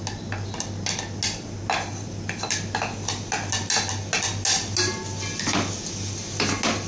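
Sliced onions tipped from a bowl into hot oil in a pressure cooker, then stirred with a wooden spatula. Irregular clinks and knocks against the cooker come more often and louder in the second half.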